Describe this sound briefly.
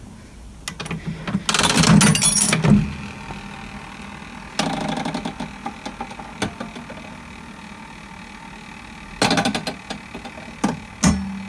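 Vintage Manhattan one-armed bandit slot machine mechanism working.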